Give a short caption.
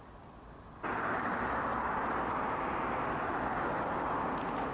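A Volvo sedan driving past on an asphalt street.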